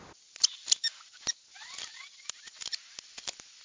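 Sharp clicks and taps of small metal measuring tools being handled and set down on a wooden workbench while marking out a sheet of brass. A few short, scratchy squeaks of a pencil drawing lines come about two seconds in.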